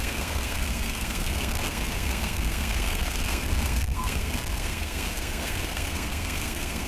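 Heavy rain coming down hard, a loud dense hiss with a deep rumble underneath, steady throughout.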